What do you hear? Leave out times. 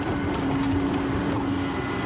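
Hino rear-loader garbage truck with a small New Way body, its engine and hydraulics working the rear cart tipper and packer: a steady, high-pitched whine.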